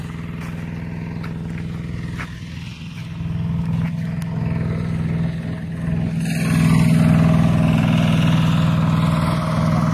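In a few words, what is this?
tractor engine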